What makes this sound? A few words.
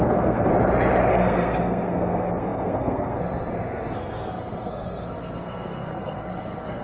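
motorcycle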